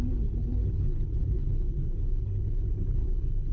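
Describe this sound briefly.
Steady low road rumble inside a moving car's cabin.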